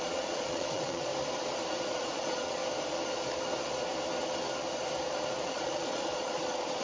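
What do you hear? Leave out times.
Cast iron brake disc being turned on an old bench lathe with a round carbide insert: a loud steady rumble with a ringing tone from tool chatter that a bungee cord wrapped around the disc has not cured.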